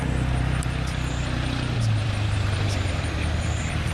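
A steady low mechanical hum, shifting slightly in pitch about two seconds in, with a few faint clicks.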